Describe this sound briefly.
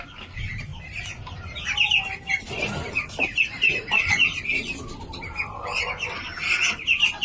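Young white Muscovy ducks peeping.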